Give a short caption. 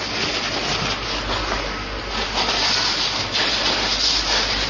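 Close-miked chewing and wet mouth sounds of a man eating yellow fufu and egusi soup by hand, with small smacks and clicks.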